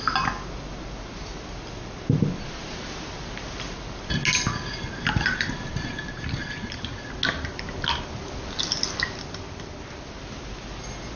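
Sugar poured into orange juice in a glass measuring jug, then stirred with a spatula. The liquid swishes softly, and the spatula clinks sharply against the glass a few times, with a short ringing.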